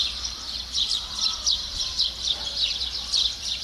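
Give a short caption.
A dense, unbroken chorus of quick, high chirps from many small birds.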